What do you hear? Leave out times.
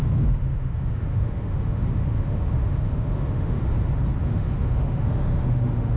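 Steady road and tyre noise with a low engine drone heard inside a car's cabin while driving at highway speed.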